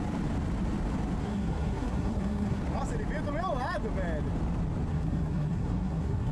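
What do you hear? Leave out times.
In-cabin sound of a Mitsubishi Lancer Evolution's turbocharged four-cylinder at speed on a drag run: a steady engine note with road and wind noise.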